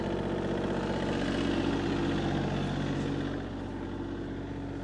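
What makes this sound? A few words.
tractor engine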